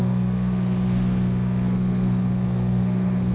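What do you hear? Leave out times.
Cessna 182's piston engine and propeller running steadily in flight, an even drone heard inside the cabin.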